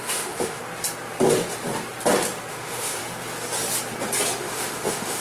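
Cardboard tissue box stuck on a cat's head bumping and scraping along a wooden floor as the cat blunders about: a few soft knocks and rustles, with one sharper knock a little past one and a half seconds in.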